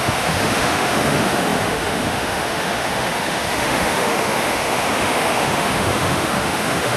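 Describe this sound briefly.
Steady rush of wind and sea waves, with wind buffeting the microphone.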